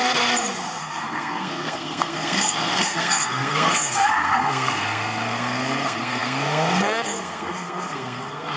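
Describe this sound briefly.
Drift car engine revving hard, its pitch climbing and dropping again and again, over a continuous screech of tyres sliding on asphalt.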